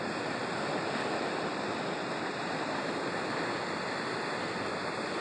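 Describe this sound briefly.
Ocean surf washing and breaking over shore rocks.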